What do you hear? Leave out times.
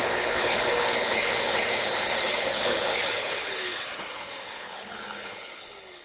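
Festool track saw ripping a straight edge along a maple slab.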